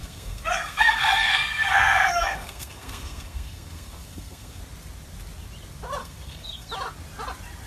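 A rooster crowing once, a loud call about two seconds long near the start, followed later by a few short, faint calls.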